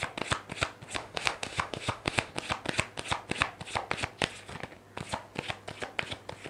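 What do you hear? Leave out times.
Deck of tarot cards shuffled in the hands.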